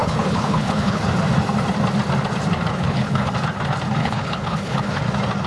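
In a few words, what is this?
steam train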